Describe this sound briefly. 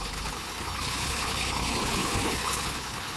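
Modified Escorts 355 DI tractor's diesel engine working under load as it pulls a fully loaded debris trolley over brick rubble and potholes.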